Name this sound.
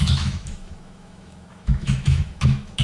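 keyboard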